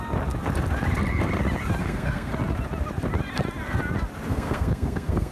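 Roller coaster ride heard from the train: heavy wind rush on the microphone and the train's rumble along the track, with riders screaming now and then.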